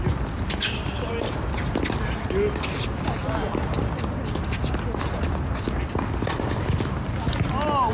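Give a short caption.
Tennis balls struck by rackets and bouncing on a hard court during doubles rallies: sharp pops at irregular intervals.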